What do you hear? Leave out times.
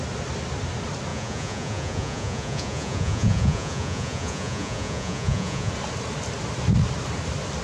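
Heavy rain falling steadily, an even hiss, with irregular low buffets of wind on the microphone.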